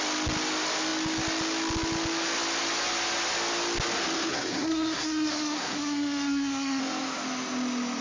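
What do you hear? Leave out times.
Big-turbo VR6 engine in a Mk4 Volkswagen Jetta making a full-throttle dyno pull.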